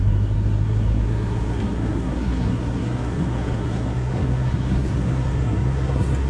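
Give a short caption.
Pickup truck engine running with tyre and road noise, heard from inside the cab: a steady low drone.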